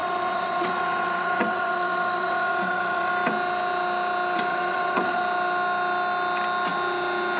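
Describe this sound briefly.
Steady hum and whine of a Greenerd 10-ton hydraulic press's 5 hp hydraulic pump unit running with the ram at rest.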